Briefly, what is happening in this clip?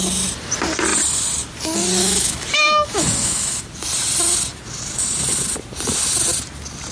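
Weak senior cat purring in slow breath cycles while its head is scratched.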